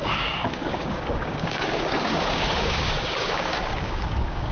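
Boat motor running steadily with wind buffeting the microphone and water noise around the hull, broken by a few sharp clicks and knocks.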